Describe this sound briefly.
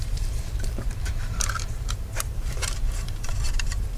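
Small screwdriver and loose metal parts being handled while a laptop CPU fan is unscrewed.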